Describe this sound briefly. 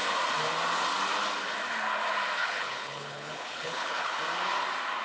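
Toyota GR86's 2.4-litre flat-four engine revving up and down repeatedly as the rear-wheel-drive coupe slides and spins on wet asphalt under power, over a steady hiss and squeal from the rear tyres.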